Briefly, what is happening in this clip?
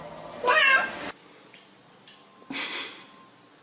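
Domestic cat meowing in a bathtub.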